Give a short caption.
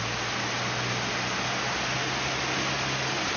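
Heavy rain pouring steadily on a street, a dense even hiss.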